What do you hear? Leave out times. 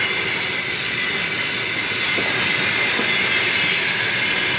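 Open-top freight gondola wagons of a long freight train rolling past at close range: a steady rumble of steel wheels on rail with thin squealing tones from the wheels.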